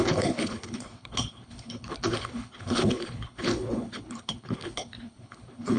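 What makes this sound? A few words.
granola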